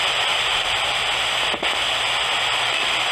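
Steady static hiss from a RadioShack 20-125 radio sweeping through FM stations as a ghost box, with a brief break about one and a half seconds in.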